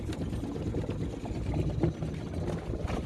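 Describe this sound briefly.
Small dinghy outboard motor running slowly as the dinghy creeps in alongside a moored houseboat. Wind buffets the microphone, and there are a few light knocks.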